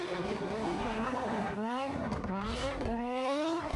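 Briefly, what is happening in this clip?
Drift car engine revving hard, its pitch rising and falling again and again, with tyres squealing as the car slides.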